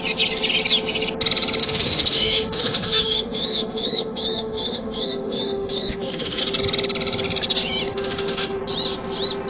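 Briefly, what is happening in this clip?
Sparrow chirping played back as a trapping lure call.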